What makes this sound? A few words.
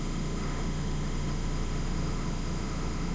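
hum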